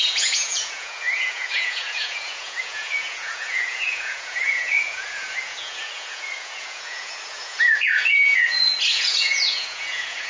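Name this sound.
bird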